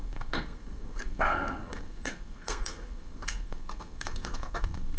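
Needle-nose pliers tightening a small nut on the lens cap inside a 3D-printed dome. Irregular light clicks and ticks of metal tips against the nut and the hard shell.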